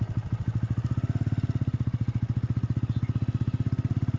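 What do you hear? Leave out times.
Honda Grom's 125 cc single-cylinder engine running under way.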